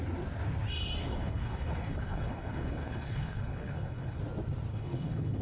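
Motorcycle engine running and road noise, heard from the rider's seat while riding slowly, with wind on the microphone. A brief high-pitched tone sounds about half a second in, and the rumble grows a little louder near the end.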